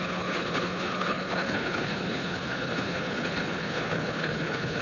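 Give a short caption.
Motorcycle engine running at road speed, with wind and road noise over the microphone.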